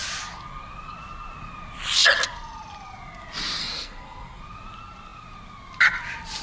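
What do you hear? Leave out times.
Several faint emergency-vehicle sirens wailing together, their pitch sweeping up and down in overlapping arcs over one steady held tone.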